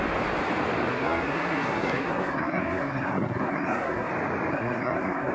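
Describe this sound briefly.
Steady, even roar of city street traffic noise.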